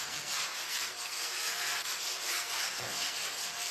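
Chalk being wiped off a chalkboard: a steady run of rubbing strokes across the board's surface.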